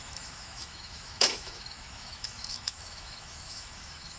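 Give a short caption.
A handful of sharp, separate metallic clinks of a wrench working on the nuts that hold a Gravely tractor's tank and shroud assembly.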